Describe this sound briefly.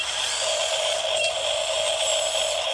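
Small electric gear motors of a radio-controlled model excavator and bulldozer whining as they work, the whine cutting out and restarting several times, with brief rising and falling pitch glides.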